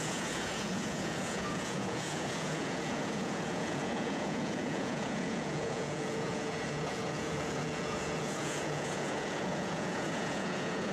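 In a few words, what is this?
freight train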